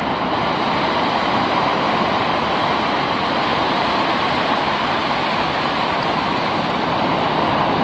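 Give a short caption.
Ocean surf: small waves breaking and washing up over the shallow beach in a steady, even rush.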